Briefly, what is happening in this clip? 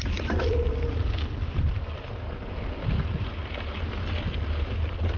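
Mountain bike riding down a dirt singletrack: a steady rush of wind on the microphone over tyres rolling on dirt and leaves. The bike rattles over bumps.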